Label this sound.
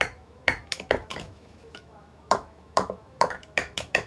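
drum set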